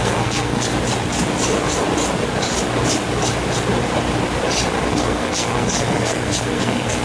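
Merkur 34C double-edge safety razor with a Gillette Silver Blue blade scraping through lathered stubble on the chin and neck: short, faint scratching strokes, two or three a second.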